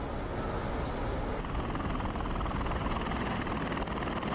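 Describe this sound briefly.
Bell Boeing V-22 Osprey tiltrotor, its twin turboshaft engines and proprotors giving a steady, dense rush of rotor and engine noise.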